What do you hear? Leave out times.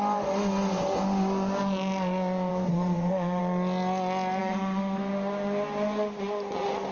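Rally car engine driven hard, its pitch climbing and dropping repeatedly as it works up through the gears and lifts off between them.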